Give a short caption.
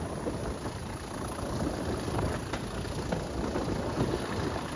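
A diesel-hauled heritage train heard from an open carriage window.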